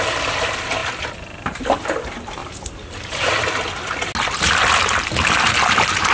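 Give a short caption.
Knife chopping banana flower on a wooden chopping board.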